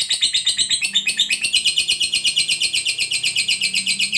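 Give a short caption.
Lovebird calling.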